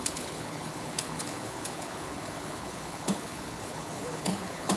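Scattered short clicks and taps, about seven, over a steady background hiss, from hands handling fabric and small tools at a sewing machine table while the machine is not stitching.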